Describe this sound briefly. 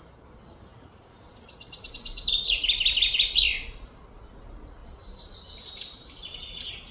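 High-pitched pulsing calls of wild animals outdoors.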